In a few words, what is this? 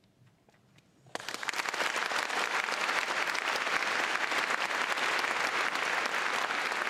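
applause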